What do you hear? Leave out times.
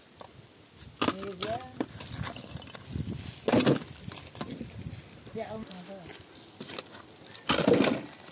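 Scattered knocks and clatters of broken blocks and timber being handled while rubble is cleared.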